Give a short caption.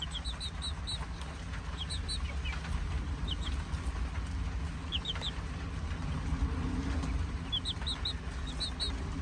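Young chicks peeping while they peck at an ear of corn: short high cheeps, often in quick runs of two to four, scattered throughout.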